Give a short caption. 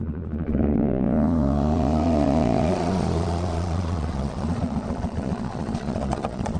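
Four-wheeler (ATV) engine chugging at low revs.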